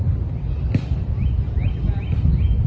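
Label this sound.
wind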